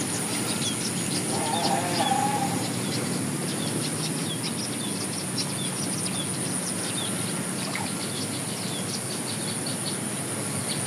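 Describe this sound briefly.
Outdoor ambience of birds chirping over a steady hiss: many short, quick chirps scattered throughout.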